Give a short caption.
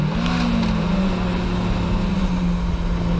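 Yamaha jet boat's engines running at speed, their jet pumps churning out a heavy rush of water. The engine note dips and climbs unevenly several times because one jet pump is cavitating, so the two jets give unequal thrust.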